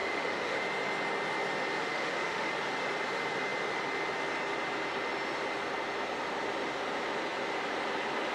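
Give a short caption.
Jet aircraft noise: a steady high whine over a broad hiss.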